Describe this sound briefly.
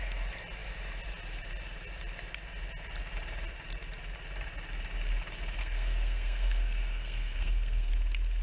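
Racing go-kart engine running under power, heard from on board the kart, over a steady hiss of wind and wet-track spray.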